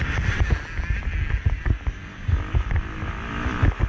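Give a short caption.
Motocross bike engine racing hard, heard close up from an onboard action camera. The revs climb and fall again and again as the throttle is worked through the gears.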